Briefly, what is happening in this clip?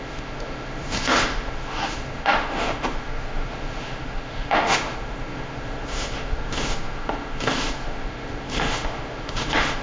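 Knife dicing a whole onion on a cutting board.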